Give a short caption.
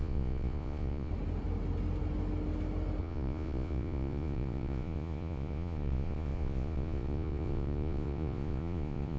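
Inside an ADL Enviro 200 MMC bus on the move: its Cummins ISBe 4.5-litre diesel and Voith DIWA automatic gearbox running steadily under load.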